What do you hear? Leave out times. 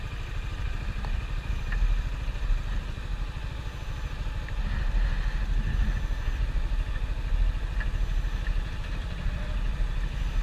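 Yamaha Xmax 300 scooter's single-cylinder engine running as it rolls slowly along a wet road.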